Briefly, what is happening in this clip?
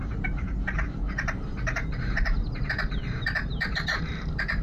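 Young male red-legged partridge in a decoy cage singing.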